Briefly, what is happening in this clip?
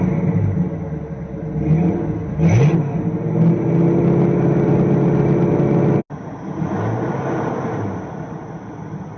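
1967 Pontiac Firebird's V8 heard from the exhaust.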